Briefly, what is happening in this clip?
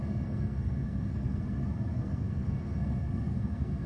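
Airliner cabin noise in flight, heard from a window seat over the wing: a steady, loud rumble of engines and airflow, with a faint steady whine above it.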